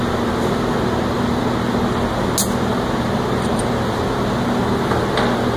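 Steady low room hum, like a fan or ventilation unit running, with one sharp click about two and a half seconds in and a fainter one near the end.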